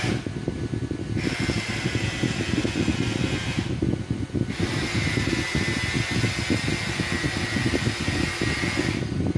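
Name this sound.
headlight leveling motor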